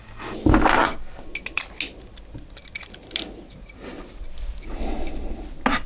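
Small brass lock pins and an American Lock 1100 padlock's brass plug handled between fingertips: light metallic clicks and ticks as the pins are set into the plug's pin chambers, with a louder handling rub about half a second in.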